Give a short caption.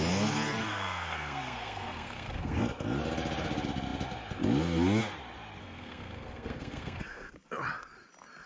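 Dirt bike engine revving up and down over and over as it climbs a loose dirt trail.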